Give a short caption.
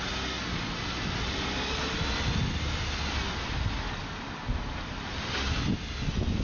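Dodge Caliber SXT driving on asphalt: steady tyre and road noise with low wind buffeting on the microphone.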